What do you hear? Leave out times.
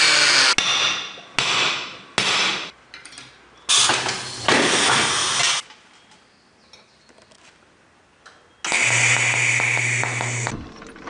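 Angle grinder in a cut-off stand.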